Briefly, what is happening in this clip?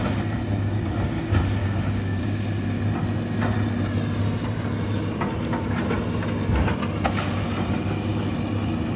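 Caterpillar 320D hydraulic excavator's six-cylinder diesel engine running steadily at working speed, with scattered cracks and knocks as the bucket pushes through felled branches and brush.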